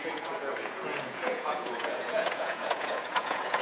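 Chatter of voices in a hall over a long model goods train of wagons rolling past on the track, its wheels giving a run of irregular short clicks that come thicker in the second half.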